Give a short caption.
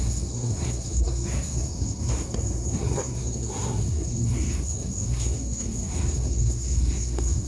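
Insects trilling in a steady, high-pitched chorus that pulses rapidly, over a low rumble.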